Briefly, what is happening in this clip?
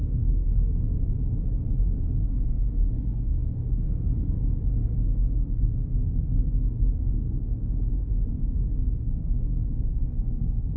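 A car driving, heard from inside the cabin: a steady low rumble of engine and tyres on the road, with a few faint clicks.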